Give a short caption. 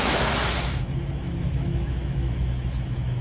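Outdoor garden ambience.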